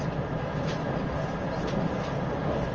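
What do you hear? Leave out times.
Keisei Skyliner train running at speed, heard from inside the passenger car: a steady rumble of wheels on rails with light scattered ticks.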